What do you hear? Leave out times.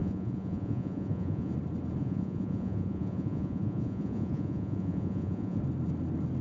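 Jet airliner's cabin noise at cruise: the engines and rushing airflow heard from inside the cabin as a steady, low, even rumble.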